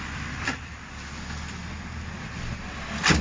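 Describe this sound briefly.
Car bonnet of a Honda Prelude being lowered and slammed shut.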